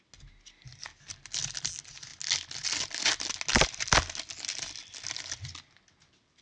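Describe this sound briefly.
A 2019-20 Panini Mosaic Fast Break basketball card pack wrapper being torn open and crinkled by gloved hands.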